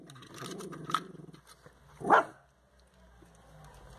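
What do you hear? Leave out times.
Dog licking and gnawing at a block of ice, teeth on ice making a scatter of sharp clicks and crunches.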